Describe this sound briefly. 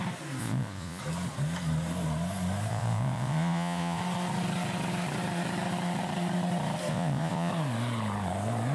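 Suzuki Vitara off-road special's engine revving hard, its pitch repeatedly climbing and dropping with throttle and gear changes, over a haze of tyre and gravel noise.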